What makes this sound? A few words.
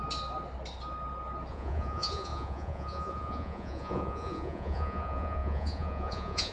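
warning beeper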